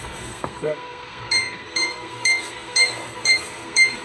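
Smartphone level app beeping, short high beeps about twice a second starting about one and a half seconds in: the tone signals that the rifle the phone is resting on is level.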